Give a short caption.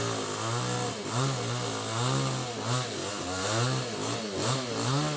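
Two-stroke petrol chainsaw (New West 588) working on a fallen coconut palm trunk, its engine revving up and dropping back over and over as it cuts.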